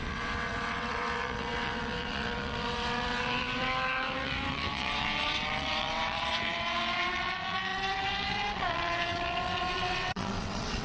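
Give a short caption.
Sport motorcycles racing on a road circuit, engines held at high revs and climbing steadily in pitch as they accelerate.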